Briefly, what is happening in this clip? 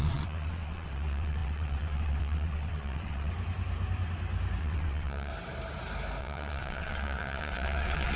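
Diesel locomotive engines running with a steady low rumble.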